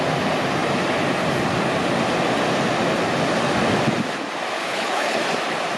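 Steady rushing noise of wind and moving water on the canal bank, with no engine tone standing out. About four seconds in, the deep part of the rush drops away and it gets a little quieter.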